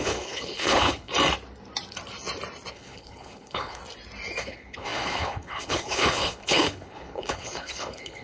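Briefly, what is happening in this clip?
A person eating wide flat noodles in spicy chili oil at close range.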